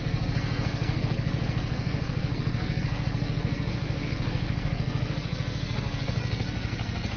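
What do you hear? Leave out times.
Portable circular saw bench running, its engine going steadily as the large blade rips logs into planks.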